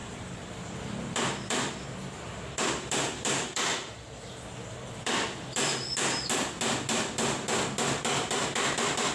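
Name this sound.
hammer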